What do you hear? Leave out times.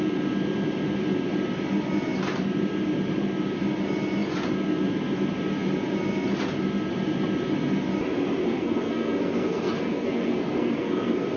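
A gas forge burner and a hydraulic forging press run together with a loud steady roar and hum.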